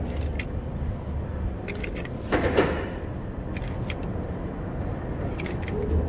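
Scattered light metallic clicks of a wrench being worked on a spin-on engine oil filter, with one louder scrape a little before the middle.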